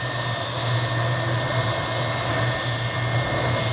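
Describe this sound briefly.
Boeing 757-300's Rolls-Royce RB211 turbofans running at low power with a steady high whine over a jet rumble.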